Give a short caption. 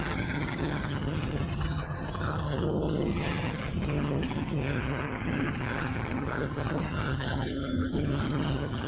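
Mountain bike descending a dirt trail, heard from a bike-mounted or helmet camera: continuous wind rush over the microphone with the tyres rumbling on dirt and the bike rattling.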